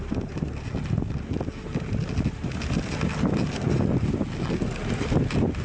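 Wind buffeting the microphone and the rush of a dog sled gliding over snow behind a running team of sled dogs, with irregular low thumps, louder in the second half.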